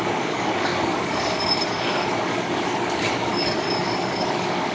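MTR M-Train heard from inside the carriage, braking as it rolls into a station platform: a steady rumble of wheels and running gear, with a faint high-pitched squeal twice.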